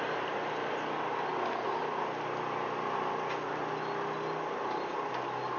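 Level-crossing barrier drives running as the barrier arms rise, a steady mechanical hum that stops near the end, over a low rumble.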